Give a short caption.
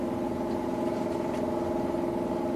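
Boat engine running at a steady speed, a constant drone with a few steady humming tones over a noisy rumble.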